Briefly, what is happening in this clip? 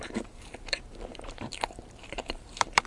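Close-miked bites and chewing of a pink-glazed, sprinkle-topped doughnut, with soft crunches and many small sharp mouth clicks and crackles, several bites in succession.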